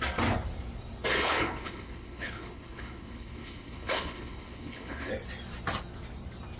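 Tools and scrap parts knocked and set down on a work surface during a search: two loud clattering knocks about half a second and a second in, then a few lighter clicks.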